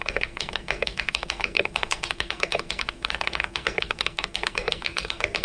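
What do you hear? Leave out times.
Typing on a CIY Tester68 mechanical keyboard with an aluminium plate, PE foam and tape mod, lubed KTT Kang White v3 linear switches and Keychron double-shot OSA keycaps.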